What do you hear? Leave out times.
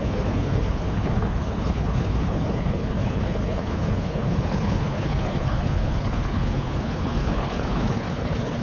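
1983 Carrier Round One central air conditioner's outdoor unit running steadily: compressor and condenser fan going at a constant level, with the fan blowing air out through the top grille.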